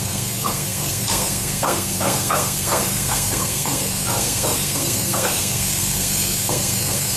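A cooking utensil clinking and scraping against a pan as food is stirred on the stove: a quick run of strikes about one and a half to two and a half seconds in, then sparser ones, over a steady hiss.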